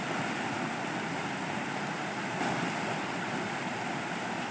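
Fast river current rushing steadily over rocks and shallow rapids.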